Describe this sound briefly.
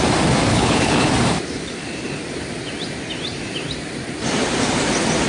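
Rural outdoor ambience.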